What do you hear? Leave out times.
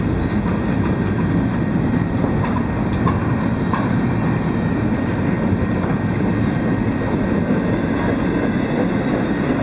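Double-stack container well cars of a freight train rolling past at close range: a steady rumble of steel wheels on rail, with light clicks from the wheels.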